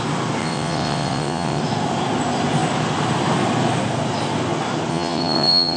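Steady rumbling background noise with no clear events, and a brief high tone near the end.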